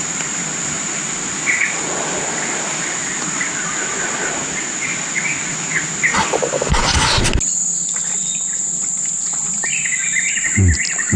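Steady high-pitched drone of insects in tropical forest, with scattered small bird chirps. A brief loud burst of noise comes about seven seconds in, and three short low falling calls come near the end.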